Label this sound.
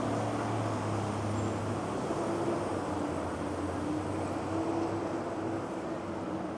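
traffic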